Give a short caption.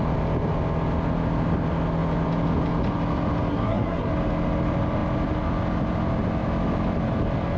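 Honda FourTrax Foreman ATV engine running steadily under way at trail speed.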